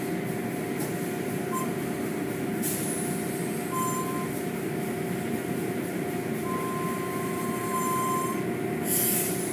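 Automatic tunnel car wash machinery running with a steady hum, heard from inside a car, with short thin squealing tones a few times. A hissing rush of spray comes in about two and a half seconds in, and a louder burst of spray hits near the end.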